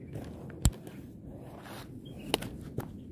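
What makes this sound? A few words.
dry grass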